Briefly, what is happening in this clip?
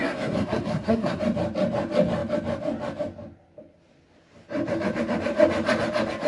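A saw cutting through wood at the repaired chair joint.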